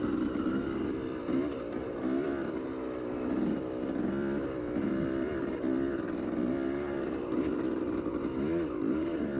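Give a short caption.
Yamaha YZ250 two-stroke dirt bike engine under way, its pitch rising and falling again and again as the throttle is opened and closed along a trail.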